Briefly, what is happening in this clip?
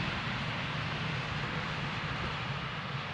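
Freight train of loaded container flat wagons rolling past, a steady noise of wheels running on the rails with a few clicks over the rail joints.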